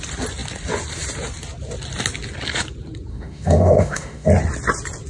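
A dog gives two short, low vocal sounds about four seconds in while it tugs at a fallen stick. Dry leaves and twigs crackle and rustle under it.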